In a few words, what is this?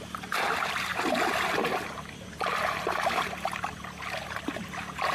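water splashing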